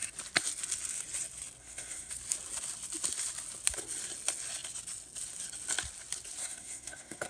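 Rustling and crinkling of product packaging as items in a cardboard box are handled, with scattered light clicks and taps.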